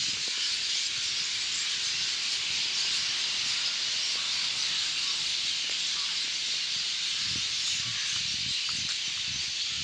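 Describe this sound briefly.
Dawn chorus: many birds chirping and calling at once in a dense steady wash, with single short calls picking out above it. Irregular low rumbles of wind on the microphone run underneath.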